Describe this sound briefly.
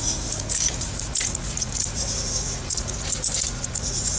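Small pipe cutter being spun around a coil sleeve on a flipper plunger, trimming the sleeve to length. Its wheel gives faint, irregular scratchy clicks and ticks over a steady low hum.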